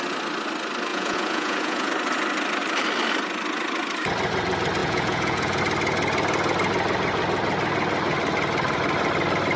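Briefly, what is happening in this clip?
Tractor engine running steadily.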